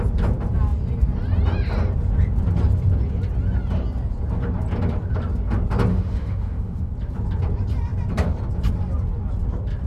Anykščiai, Lithuania, back to trainstation
tourist train returns to trainstation